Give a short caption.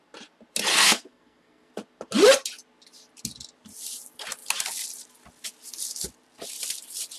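Hands handling and turning a cardboard trading-card box: a series of short rubbing and scraping noises.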